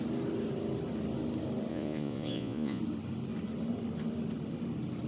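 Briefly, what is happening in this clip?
Steady low engine drone of vehicles running.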